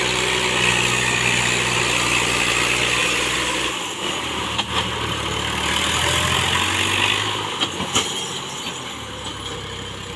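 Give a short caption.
Al-Ghazi 65 hp tractor's diesel engine running steadily under load while hauling a heavily loaded sugarcane trolley.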